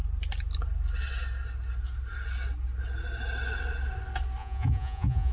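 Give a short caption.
A plastic opening tool being pried into the back-cover seam of a Samsung Galaxy Tab S2.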